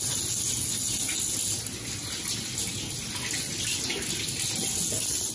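Kitchen tap running into the sink as water, a steady hiss that shuts off suddenly near the end.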